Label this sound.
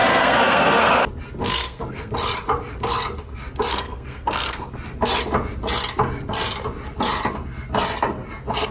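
ratchet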